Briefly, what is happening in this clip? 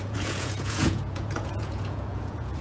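Plastic packets rustling and crinkling, with a few light knocks, as they are rummaged through and lifted out of a plastic storage tub. The sound comes in several short bursts.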